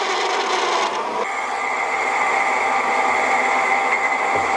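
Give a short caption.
Metal lathe turning an aluminium bushing: the spindle runs and the cutting tool peels long chips, with a steady high-pitched whine from the cut for much of the time.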